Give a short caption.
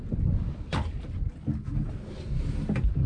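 Wind rumbling on the microphone, with scattered knocks and clatters of gear being handled in a small fishing boat.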